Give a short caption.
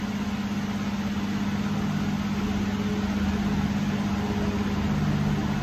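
A steady low hum over a faint even hiss.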